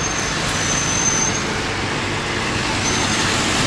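Steady road traffic noise: an even wash of passing cars and engines with a low hum, and a thin high whine heard twice.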